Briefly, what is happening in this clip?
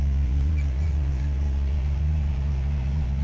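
Off-road vehicle's engine running steadily as it drives through deep mud ruts, heard from inside the cab.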